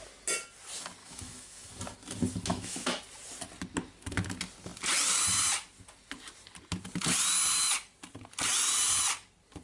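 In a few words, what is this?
cordless drill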